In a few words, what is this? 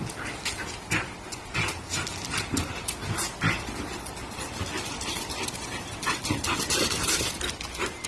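dog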